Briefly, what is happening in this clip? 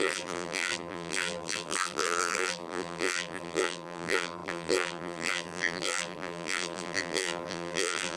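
Close-miked crunching and chewing of a frozen block of passion fruit pulp with its seeds, bitten off and crushed between the teeth.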